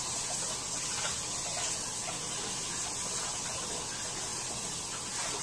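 Kitchen tap running steadily while hands are rinsed under the stream.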